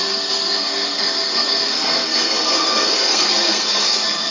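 Emco Compact 5 CNC lathe running under program, its boring tool cutting 6082-T6 aluminium: a steady machine whine of several even tones over the hiss of the cut.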